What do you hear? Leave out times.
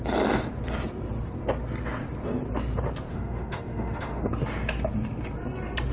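A person slurping mul-naengmyeon noodles from a bowl.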